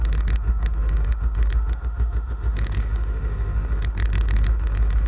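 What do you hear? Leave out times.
Motorcycle engines idling with the bikes stopped at the roadside, a steady low rumble.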